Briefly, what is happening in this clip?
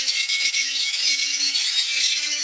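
Dremel 3000 rotary tool with a no. 191 high-speed cutter running.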